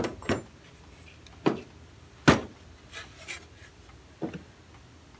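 Several irregular knocks and clunks of wooden clock-case parts and metal weights being picked up and set down on a workbench, the loudest a little under two and a half seconds in.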